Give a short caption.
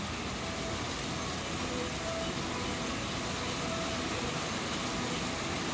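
JR West 205 series electric train pulling in alongside the platform and slowing to a stop, with a steady rumble of wheels on rails and a few faint short squeals.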